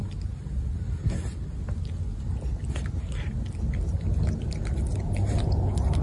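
A cat licking and smacking at paste treat squeezed from a tube: a run of small, quick wet clicks, over a steady low rumble.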